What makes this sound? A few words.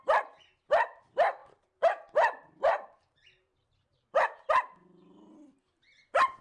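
coyote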